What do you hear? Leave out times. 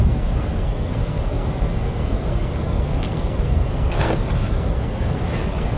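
Steady rush of turbulent water churning below a dam, with wind buffeting the microphone.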